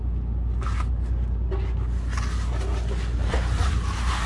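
Rustling and scraping as a person shifts around under a car while handling the camera, over a steady low hum; the rustling grows busier after about two seconds.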